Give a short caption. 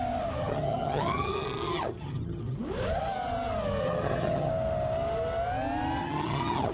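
Racing quadcopter's 2205 2450kv brushless motors and propellers whining, the pitch rising and falling with the throttle.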